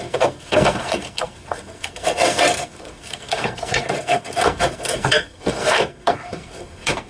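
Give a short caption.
Metal window regulator scraping, rubbing and knocking against the door's inner frame as it is worked into the door by hand, in irregular scrapes and clanks.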